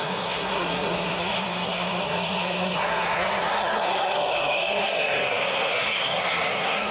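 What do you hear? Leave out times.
Radio-controlled model semi-truck driving past close by, with a steady engine-like drone.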